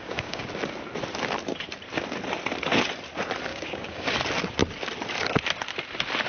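Dry weeds, brush and twigs rustling, crackling and snapping as people push through on foot at a quick walk, with many sharp snaps over a steady rustle.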